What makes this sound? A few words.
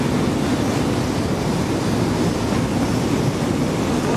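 escalator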